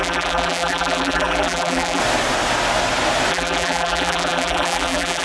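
Steady, even whir of several model trains running around the layout, with no separate clicks or rail joints standing out.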